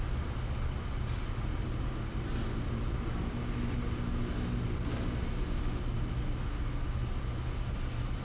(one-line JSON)
{"title": "東光新村, Hsinchu City - In the quiet old community", "date": "2017-09-27 16:34:00", "description": "In the quiet old community, traffic sound, Binaural recordings, Sony PCM D100+ Soundman OKM II", "latitude": "24.80", "longitude": "120.99", "altitude": "39", "timezone": "Asia/Taipei"}